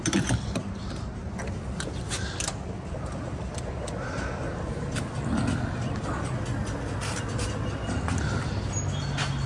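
Car being filled at a gas pump: a few sharp clicks about half a second in as the fuel nozzle is handled, then a steady low hum with a rushing noise while fuel is pumped.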